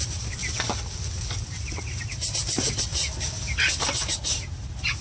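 Young Buff Brahma chickens clucking softly among themselves, with short scratchy rustles in the straw, louder around two and a half seconds and again near four seconds in.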